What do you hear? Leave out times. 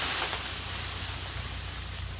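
A large ice-laden tree limb breaks off and falls.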